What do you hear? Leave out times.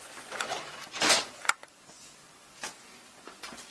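Irregular small clicks and taps with bits of rustling handling noise, from buttons being pressed on a Canon EOS Rebel SL2 DSLR while its date and time are set.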